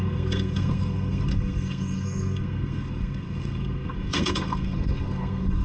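Boat motor running with a steady low hum. A brief sharp rattle about four seconds in.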